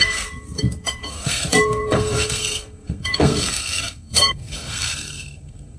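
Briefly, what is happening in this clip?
A glass mixing bowl clinking and ringing as a knife and slices of peeled mango knock against it.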